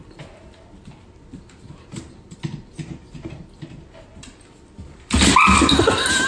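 A dog's claws clicking faintly and irregularly on a hardwood floor as it walks. About five seconds in, a loud, high, wavering cry breaks in suddenly.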